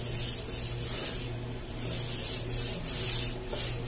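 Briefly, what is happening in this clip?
Paintbrush stroking a fresh coat of paint onto a drywall board.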